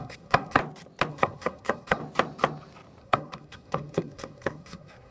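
Chef's knife chopping a red onion on a plastic cutting board: quick, even strokes about five a second. The chopping pauses briefly about two and a half seconds in, then resumes with softer strokes.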